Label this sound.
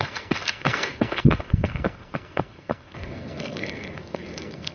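footsteps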